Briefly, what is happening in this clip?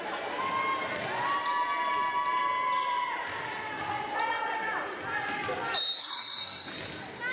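Volleyball match in a gymnasium: players' and spectators' voices and calls echoing in the hall, with the thumps of the ball.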